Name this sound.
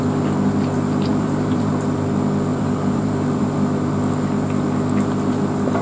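cat drinking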